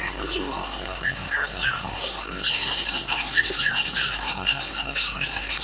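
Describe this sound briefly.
Frogs and birds calling at a waterhole: many short, scattered chirps and croaks.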